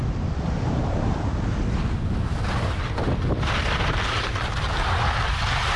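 Wind buffeting a GoPro's microphone as a skier moves downhill, a steady low rumble, with the hiss of skis sliding over packed snow that grows louder and brighter about four seconds in.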